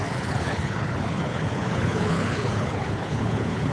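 Steady road traffic noise from cars passing along a city street, an even, continuous low rumble.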